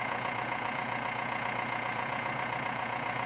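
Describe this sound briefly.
Cummins 4BT four-cylinder turbo diesel in a Jeep Wrangler idling steadily while its front winch hauls in the line on a stuck plow truck. The sound holds even throughout, with no change in pitch or level.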